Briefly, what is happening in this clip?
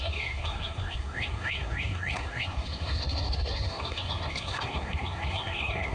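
Songbirds singing in a garden.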